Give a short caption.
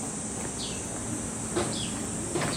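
Cicadas buzzing in a steady high drone.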